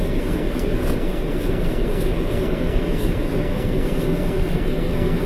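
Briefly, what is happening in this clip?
Steady low hum inside the cabin of a stationary car, with faint scattered ticks.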